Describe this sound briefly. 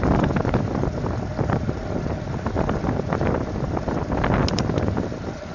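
Wind noise on a bike-mounted camera's microphone, with tyre noise from a road bike riding in a bunch.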